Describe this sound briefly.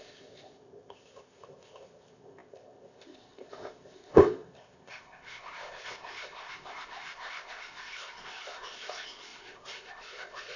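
Cookware being handled while preparing a pot of rice: clinking and scraping of pots and utensils, broken by two sharp clanks.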